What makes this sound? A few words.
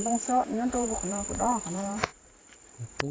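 insect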